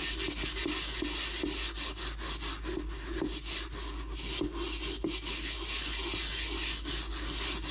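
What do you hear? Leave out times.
Metal scouring pad scrubbing the soot-blackened bottom of an aluminium pot: a continuous harsh scratching in quick back-and-forth strokes, with many small sharp ticks as the pad catches the metal. The burnt-on black is being scoured off.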